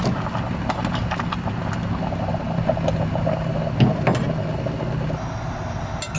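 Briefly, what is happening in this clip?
A steady low mechanical hum, like an idling engine, under a hiss, with scattered sharp clicks and clinks of a fork and a stainless steel pot on a propane camp stove.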